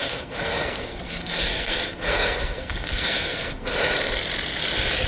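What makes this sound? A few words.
breathing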